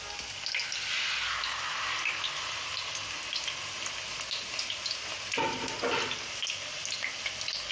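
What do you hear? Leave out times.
Batter-coated egg rolls deep-frying in hot oil: a steady sizzle peppered with frequent crackles and pops.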